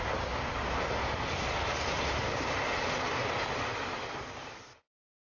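N-gauge model train running on its track close by: a steady running noise of wheels and motor that fades out about four and a half seconds in.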